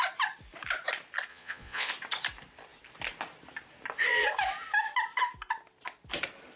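Scattered, irregular sharp clicks and taps, with two short stretches of voice, one at the start and one about four seconds in.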